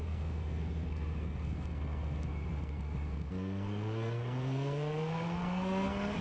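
Yamaha MT-09 Tracer's three-cylinder engine heard through an aftermarket Giannelli full exhaust system from on the bike. It runs at a steady cruise, then, about halfway through, pulls through a gear under acceleration, its note rising steadily.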